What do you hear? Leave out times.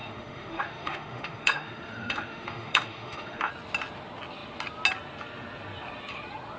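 Metal spoon clinking and scraping against a ceramic bowl while stirring seasoning into a sauce.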